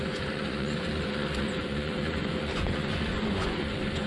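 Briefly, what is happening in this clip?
Steady background hiss with a faint constant hum and no distinct event.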